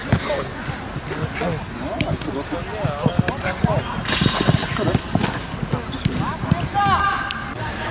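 Footballs being kicked and players' running footsteps on an artificial-turf pitch: a quick, irregular series of short thuds. Voices call out around it, with a laugh about four and a half seconds in.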